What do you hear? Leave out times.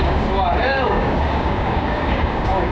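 Strikes landing on Muay Thai pads held by a trainer.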